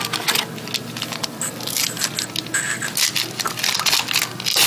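A trading-card pack wrapper being torn open and crinkled by hand: a run of short, scratchy rips and rustles, loudest near the end.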